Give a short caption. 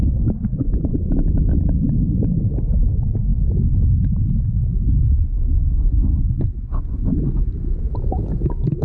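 River water heard through an action camera held underwater: a loud, muffled, low rumble and gurgle of the current, dotted with many small clicks and ticks.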